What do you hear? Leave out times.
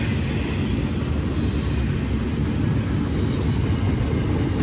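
Intermodal freight train's double-stack well cars rolling past, a steady rumble and clatter of steel wheels on rail.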